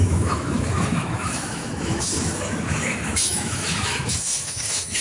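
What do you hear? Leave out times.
Norfolk Southern double-stack intermodal well cars rolling past at close range: a loud, steady rumble of steel wheels on rail.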